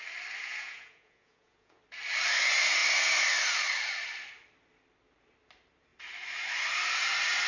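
INGCO rotary hammer drill run in three trigger pulls, the first short and quieter, the next two longer. Each time the motor's whine rises as it spins up and falls as it winds down.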